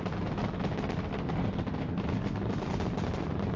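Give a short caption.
Space Shuttle launch roar from the solid rocket boosters and main engines during ascent: a loud, steady, deep rumble laced with dense crackling.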